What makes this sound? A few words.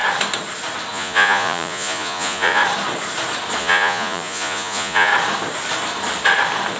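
machine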